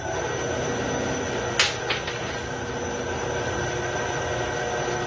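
Bandsaw switched on with a click, its motor spinning up within about half a second and then running steadily with a whirring hum. Two short sharp ticks come about one and a half seconds in.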